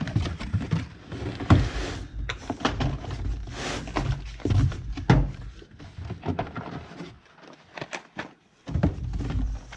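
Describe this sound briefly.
Irregular thunks, knocks and clatter of objects being handled and set down, with no engine running.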